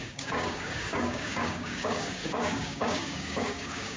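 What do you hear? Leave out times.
Wet cement render being splashed from a cup onto a concrete wall and worked with a hand trowel: watery slapping.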